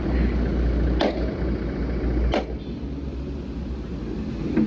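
Sledgehammer striking the steel leaf-spring and axle assembly of a truck: two sharp metal strikes about a second and a half apart, then a faint knock near the end.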